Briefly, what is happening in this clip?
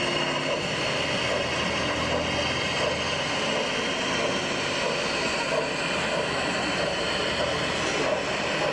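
Gauge 1 model BR 50 steam locomotive running with its steam and smoke effects working, giving a steady hissing running noise.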